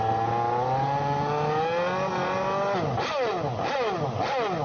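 Honda RC213V-S's V4 engine running with its pitch creeping slowly upward. About three seconds in, the throttle is blipped sharply about four times, each rev falling quickly away.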